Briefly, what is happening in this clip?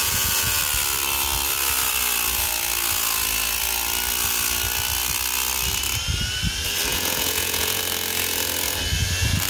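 Washing-machine motor spinning a red abrasive polishing wheel on a drill chuck, with rusty pliers held against the wheel: a rough grinding hiss over the motor's whine, whose pitch sags and rises again. The grinding breaks off briefly several times.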